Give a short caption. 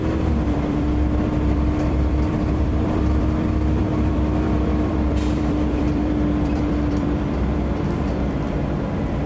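Volvo B7TL double-decker bus heard from inside while driving: the engine cooling fan's steady vacuum-cleaner-like whine, the "hoover", over the diesel engine's low rumble and road noise.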